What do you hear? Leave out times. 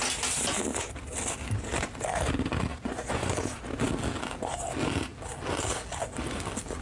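Close-up biting and chewing of blocks of powdery foam ice: a dense run of short crunches.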